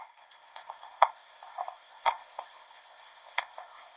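Light, scattered clicks and taps of hands handling a Canon AF35M II camera's plastic body and a precision screwdriver, about ten small clicks with two slightly louder taps a little over one and two seconds in.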